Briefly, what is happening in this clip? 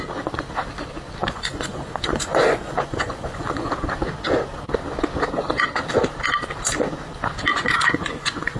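Close-miked eating sounds: broth slurped from a spoon and food chewed, with many short wet mouth clicks and smacks.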